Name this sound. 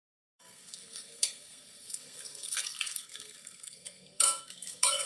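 ladle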